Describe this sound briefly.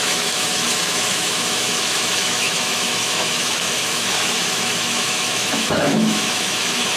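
Frozen baby carrots and sweet red pepper strips sizzling steadily in melted butter in a frying pan. A few brief knocks sound over it.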